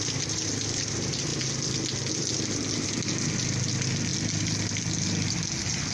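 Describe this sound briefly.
Heavy rain falling steadily on a flooded street and pavement, an even hiss.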